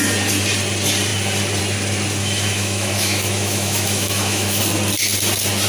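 A steady low hum runs throughout, under quiet knife-on-potato sounds as a kitchen knife slices a peeled potato on a stainless steel plate. A faint tap of the blade is heard a little after five seconds in.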